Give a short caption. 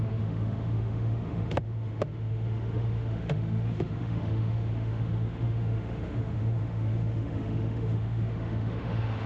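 Outboard motor idling steadily, an even low hum.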